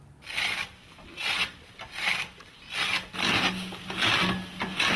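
Repeated rasping, scraping strokes, about seven of them, roughly one every two-thirds of a second, growing louder towards the end.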